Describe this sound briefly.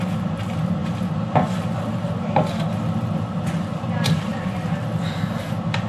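Wooden spatula and chopsticks tossing fried noodles in a metal wok, scraping through the noodles with about six sharp taps against the wok, over a steady low rumble.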